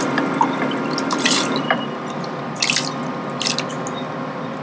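Soaked long-grain rice tipped by hand from a glass bowl into a pan of hot water: soft wet splashes and drips in a few short bursts, with light clicks of the bowl.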